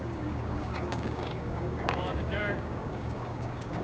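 Outdoor ballfield ambience: a steady low rumble with faint, distant voices calling out and a few light clicks.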